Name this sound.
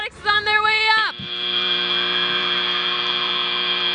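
buzzer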